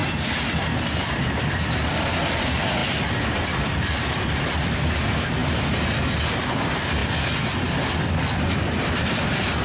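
Freight train rolling past slowly: heavy steady diesel locomotive engine sound with the rumble and clatter of loaded wagon wheels on the rails.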